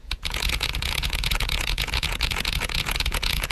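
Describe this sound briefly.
Fast typing on a GAS67 mechanical keyboard, first on the 'poppy' build with lubed Akko CS White switches and BoG ABS doubleshot keycaps over PE foam.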